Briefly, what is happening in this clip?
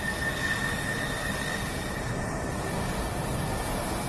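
Parkside PGS 500 A1 corded electric die grinder running at high speed, grinding rusty square steel tube with a small attachment and throwing sparks.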